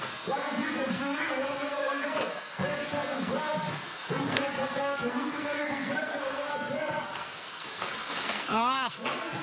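A man's voice calling the last seconds of a radio-controlled car race, talking almost continuously with the words unclear. Near the end there is a short pitched sound that rises and then falls.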